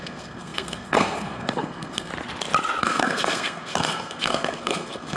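Pickleball rally: a run of sharp pops from paddles striking the hollow plastic ball and the ball bouncing on the hard court, about two a second.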